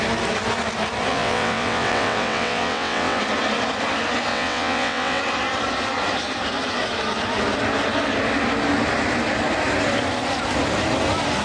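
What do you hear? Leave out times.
A pack of midget race cars racing on a dirt oval, their engines running hard in a continuous loud drone that wavers in pitch as the cars pass.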